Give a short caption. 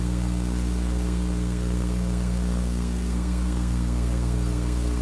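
Steady electrical hum with hiss on the recording's audio track.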